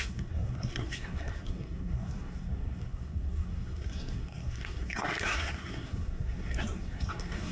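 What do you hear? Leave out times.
Kayak paddle strokes in calm creek water: drips trickling off the blades and small splashes.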